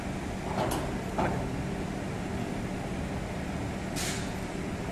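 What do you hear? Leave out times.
Railway wagon shifter machinery running with a steady hum under an open freight wagon.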